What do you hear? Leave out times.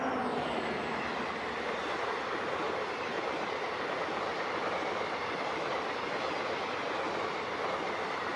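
Express passenger train hauled by a WDP 4B diesel locomotive passing close at speed.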